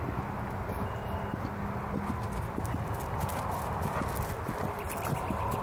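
Hoofbeats of a Friesian cross horse on a grass arena, dull thuds on turf that grow louder and closer together as the horse comes up to the microphone and passes it.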